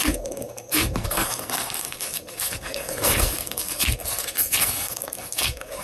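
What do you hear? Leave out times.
Glossy slime being kneaded and squeezed by hand, giving a run of irregular sticky pops and crackles.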